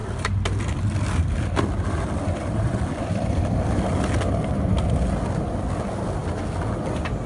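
Skateboard wheels rolling on concrete sidewalk with a steady low rumble, broken by a few sharp clacks of the board.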